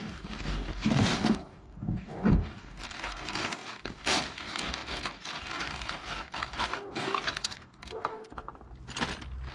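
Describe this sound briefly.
Pliers and hands working on an ATV handlebar grip to remove an old heated grip: irregular sharp clicks, knocks and scraping.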